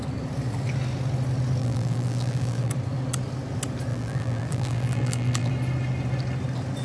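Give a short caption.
A steady low motor hum with a weaker overtone above it, with a few faint clicks over it.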